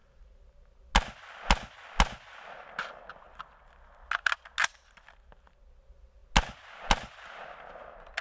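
AR-15 rifle in 5.56/.223 fired five times: three quick shots about half a second apart, each with a trailing echo. Then comes a pause of light clicks and rattles from a magazine change, and two more shots half a second apart.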